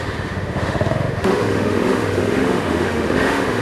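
Husqvarna 701's single-cylinder engine pulling under load up a steep dirt climb, the throttle opening and easing so its pitch wavers up and down. It gets suddenly louder about one and a half seconds in.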